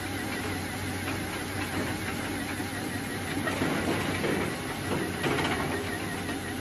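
Small electric gear motor of a cardboard model tractor running steadily, a continuous whir with a wavering whine.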